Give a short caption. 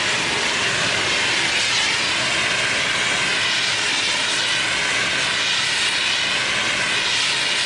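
Gas heating torch burning with a steady hiss as it heats the swaged ends of steel locomotive boiler flues to stress-relieve the metal.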